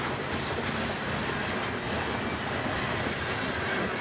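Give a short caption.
Freight train's covered hopper cars rolling past close by: a steady, loud rumble of steel wheels on the rails with clicking over the rail joints.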